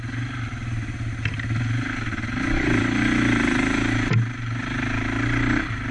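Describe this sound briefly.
Off-road motorcycle engine running steadily on a forest trail.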